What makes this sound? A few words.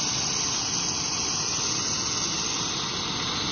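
hand flare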